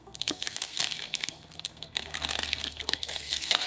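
Clear cellophane wrap being torn and peeled off a perfume box, crinkling in quick, irregular crackles that grow denser and louder from about halfway through.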